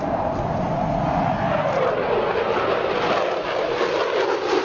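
F-22 Raptor's twin Pratt & Whitney F119 turbofan jet engines, a loud roar whose pitch falls about two seconds in, with a crackle growing toward the end.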